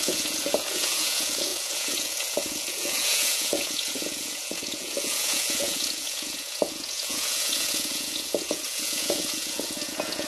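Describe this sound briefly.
Sliced red onions sizzling and frying in hot cooking oil in an aluminium pot: a dense, steady hiss.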